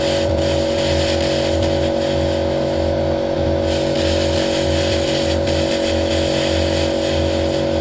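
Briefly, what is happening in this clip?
A 200 W pulsed laser cleaning machine strips white paint from a car panel, giving a steady buzzing hum with a fine crackle.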